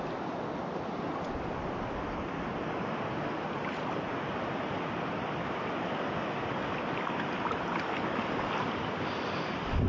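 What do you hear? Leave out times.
Mountain stream water rushing over a shallow gravel run around the wader's legs, a steady wash of noise.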